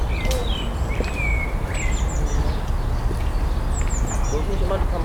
TP Rauenberg - Sunday park ambience
place revisited on a spring Sunday afternoon. Birds, city hum, promenaders. Nothing special happens.
(Sony PCM D50, DPA4060)